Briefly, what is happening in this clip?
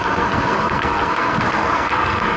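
A bicycle rolling along a paved road: a steady rush of wind and tyre noise with irregular clicks and rattles from the bike as it goes over rough, patched pavement.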